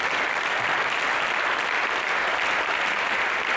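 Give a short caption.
Audience applauding.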